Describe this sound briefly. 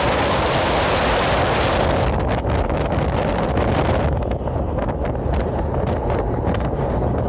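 A 4x4 driving on a paved road: a steady engine and tyre rumble, with wind buffeting the camera microphone.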